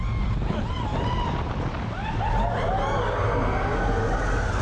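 Steel roller coaster train running fast along its track: a steady low rumble with wind on the microphone. Riders' high, rising-and-falling screams and whoops sound over it through much of the ride.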